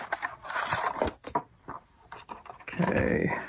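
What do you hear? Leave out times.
Cardboard sunglasses box being handled and opened by hand.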